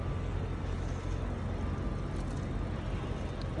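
City street traffic: a steady low rumble of motor vehicle engines with road noise, a few faint clicks, and a voice starting at the very end.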